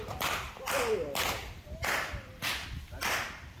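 Jab Jab masqueraders' long rope whips cracking: a run of sharp cracks, about eight in four seconds at roughly half-second intervals, with voices faint behind them.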